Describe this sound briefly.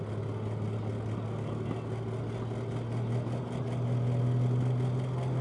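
The turbocharged engine of a John Deere super/pro stock pulling tractor runs flat out under load during a pull.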